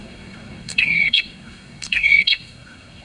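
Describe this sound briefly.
A caged tailorbird calling.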